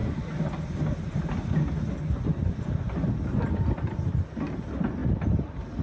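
Small tank steam locomotive working slowly past with its goods wagons: a run of low exhaust beats and steam, mixed with the knocks and rattles of the wagons rolling over the track.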